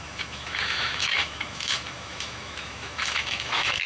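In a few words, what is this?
toy lightsaber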